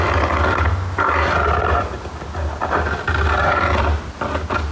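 Pen scratching along a pine board while the outline of a knife tang is traced, in several strokes of about a second with short pauses, with rubbing and shifting of the gloved hand and blade on the wood.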